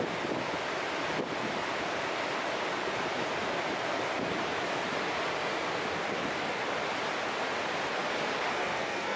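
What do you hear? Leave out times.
The High Falls of the Genesee River, a large waterfall, making a steady, even rush of falling water.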